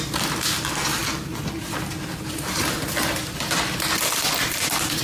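Hands handling small paper mini comics and cards in a cardboard box: scattered light clicks and rustles of paper, with a louder rustle a little past three and a half seconds in.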